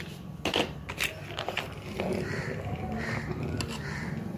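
Plastic toy vehicles clicking and knocking against each other and a plastic tray as they are handled, a few sharp knocks in the first two seconds, then a steady low hum.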